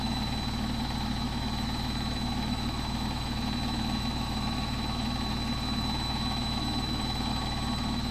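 Samsung WF80 front-loading washing machine in the main spin of a spin-only cycle, the drum spinning at speed with a steady, even whir and a constant high-pitched whine.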